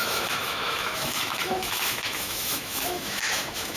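A sheet of paper rustling and crinkling as it is folded and creased flat by hand, with short crisp crackles, the sharpest about three and a half seconds in.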